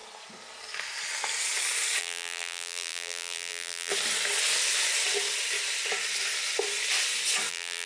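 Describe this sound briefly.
Mixed minced meat sizzling as it fries in hot oil in a cast-iron Dutch oven, with a wooden spatula scraping and tapping against the pot.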